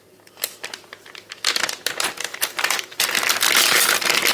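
Clear plastic parts bag holding a metal backing plate crinkling as it is opened and handled. It starts with a few faint ticks, and the crinkling gets louder about halfway through.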